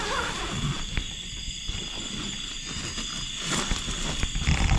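Night insects trilling steadily, high-pitched, with scattered rustles and knocks of someone handling gear at close range. The knocks grow louder near the end.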